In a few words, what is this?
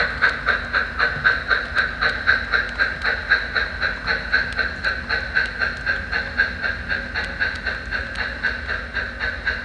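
model train sound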